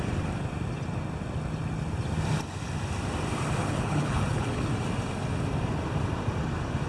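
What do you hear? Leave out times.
Steady low rumble of motor traffic.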